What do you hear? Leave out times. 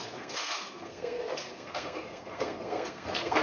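Metal pry tool scraping and clicking against the edge of a tablet's cracked touchscreen glass and frame, working the glass loose from its heat-softened adhesive. A series of short scrapes and clicks.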